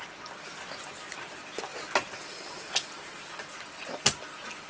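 A baby's sticky hands patting and slapping the plastic high-chair tray: a few sharp taps, the loudest about four seconds in, over faint room hiss.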